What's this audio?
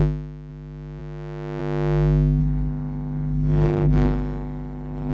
Sound effects > Objects / House appliances
Electromagnetic field recording of an Induction Stove Electromagnetic Field Capture: Electrovision Telephone Pickup Coil AR71814 Audio Recorder: Zoom H1essential